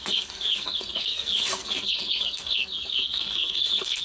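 A crowd of day-old Cornish cross broiler chicks peeping continuously, dozens of high chirps overlapping. A few soft knocks come through the peeping.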